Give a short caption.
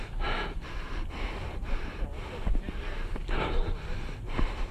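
A hiker panting hard while climbing steep stairs fast, close to the camera microphone.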